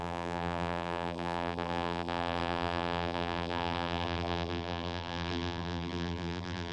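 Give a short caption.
Airbus A330-300's Rolls-Royce Trent 700 turbofans running at taxi power.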